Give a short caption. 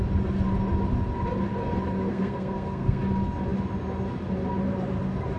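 Loaded coal hopper cars rolling slowly upgrade across a steel trestle.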